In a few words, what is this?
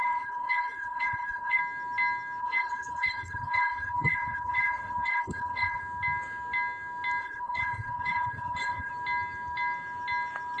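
level crossing bell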